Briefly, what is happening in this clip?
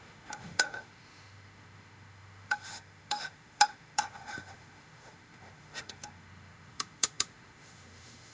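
Metal spatula clinking against a ceramic plate while fried fish is moved onto it: about a dozen sharp taps in uneven clusters, several ringing briefly.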